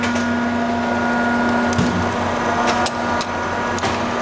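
Cincinnati Milacron 220-8 centerless grinder running: a steady hum carrying a constant low tone and a fainter, higher whine, with a few light clicks.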